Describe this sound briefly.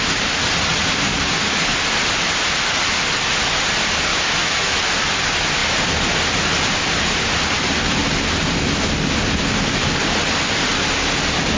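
Heavy rain pouring steadily during a thunderstorm.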